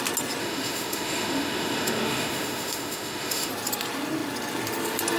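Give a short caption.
Scattered light clicks, taps and rustles of hands handling an insulated water bottle and pressing vinyl stickers onto it, with beaded bracelets clinking now and then.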